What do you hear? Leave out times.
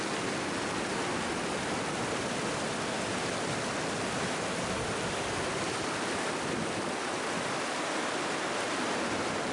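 Flash floodwater rushing past in a fast, churning torrent: a steady, even rush of water that never lets up.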